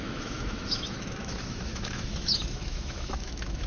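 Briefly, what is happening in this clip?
Car driving, its engine and road noise a steady low rumble heard from inside the cabin.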